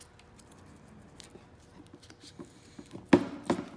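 Handling noise of brass air-hose fittings being threaded on by hand: soft rustles and small ticks, then a few sharp clicks of metal a little after three seconds in.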